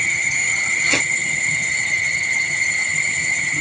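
A steady, unbroken high-pitched trill or whine, with a faint click about a second in.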